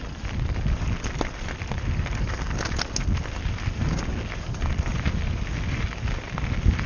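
Mountain bike tyres crunching and clattering over loose stones and rock on a fast descent, with wind rumbling on the camera's microphone and scattered clicks from the bike rattling; a sharper knock comes near the end.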